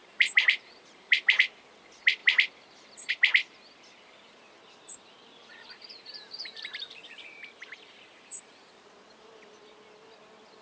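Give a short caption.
Male common quail calling.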